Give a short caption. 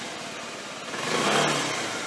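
Suzuki Gemma 250 scooter's single-cylinder engine idling steadily through its muffler.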